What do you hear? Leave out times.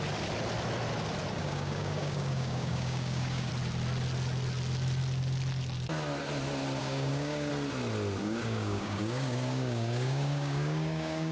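Off-road 4x4 engines working under load as a stuck Lada Niva is towed out of deep mud.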